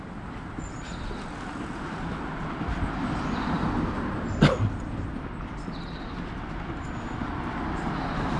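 Street traffic noise: a car coming along the road, growing louder toward the end. One sharp click sounds about halfway through.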